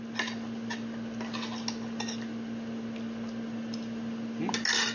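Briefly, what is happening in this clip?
Cutlery and dishes clinking during a meal.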